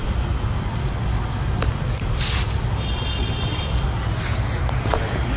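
Crickets singing a steady high-pitched trill in the background, with a single thump just after the start and a couple of faint clicks later on.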